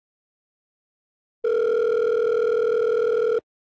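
Telephone ringback tone on the line: a single steady two-second ring of an outgoing call that has not yet been answered, starting about one and a half seconds in after silence and cutting off cleanly.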